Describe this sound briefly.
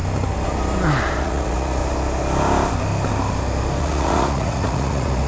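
Suzuki SV 650's V-twin engine riding along under throttle, its pitch climbing and dropping back several times as it changes gear, with wind noise on the microphone.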